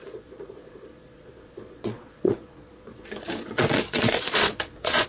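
A thin screwdriver scraping and crunching inside the fluorescent lamp channel of an LCD panel's metal frame, breaking up the thin glass CCFL backlight tube. Mostly quiet at first with a couple of faint clicks, then from about two-thirds of the way in a rapid run of crackling, scratchy clicks.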